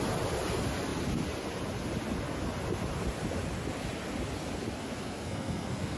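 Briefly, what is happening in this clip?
Stormy surf breaking and washing up the beach in a steady rushing wash, with gusts of strong wind buffeting the microphone in uneven low rumbles.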